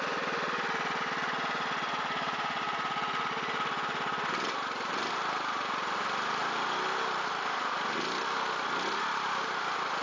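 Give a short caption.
Harbor Freight Predator 420cc (13 hp) single-cylinder four-stroke engine running.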